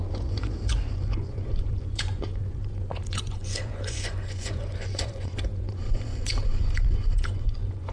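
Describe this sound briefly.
Close-miked mukbang eating of samosa chaat with pea curry.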